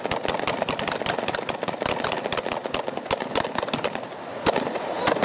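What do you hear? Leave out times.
Rapid gunfire from several assault rifles, shots coming close together and overlapping in dense volleys. It is blank fire in a staged tactical demonstration.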